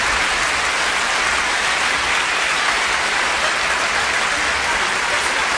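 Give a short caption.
Concert-hall audience applauding steadily after a violin concerto.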